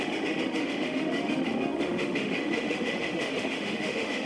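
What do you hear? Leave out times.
Little Engines 2-6-0 ride-on live steam locomotive running steadily along the track.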